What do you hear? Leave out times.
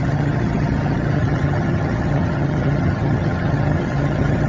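SMA diesel engine and propeller of a Cessna 182, heard from inside the cockpit, running steadily at reduced power through the final approach, touchdown and landing roll.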